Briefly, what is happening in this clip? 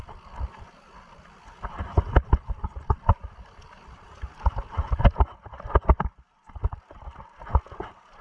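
Mountain bike ridden over a rough trail: rapid, irregular clattering and thumping as the bike and the camera mounted on it take the bumps, over a steady rushing noise.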